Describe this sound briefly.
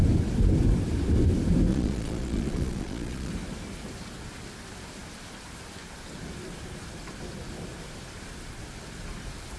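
Thunder rumbling over steady rain.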